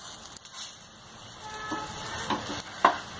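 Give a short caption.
Paratha sizzling in ghee and mustard oil on a flat iron tawa as it is pressed with a perforated metal spatula.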